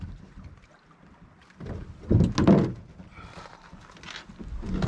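A wooden canoe being lowered into the lake at a rocky shore: the hull knocks and scrapes and the water sloshes, in a burst about two seconds in and again near the end.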